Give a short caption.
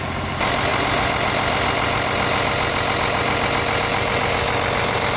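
Scania R 450 truck's 13-litre inline-six diesel idling steadily.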